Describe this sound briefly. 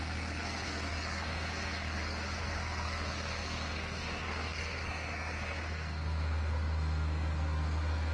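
International Harvester 5088 tractor's 7.1-litre turbocharged six-cylinder diesel engine running steadily under load while pulling a five-bottom moldboard plow.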